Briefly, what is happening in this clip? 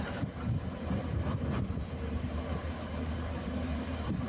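Diesel engines of excavators and dump trucks running steadily at work, with irregular knocks and rumbles as soil is dug and loaded.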